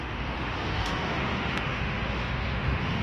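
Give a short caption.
Outdoor background noise from a handheld phone, a steady rushing hiss.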